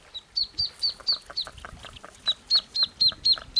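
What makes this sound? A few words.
ducklings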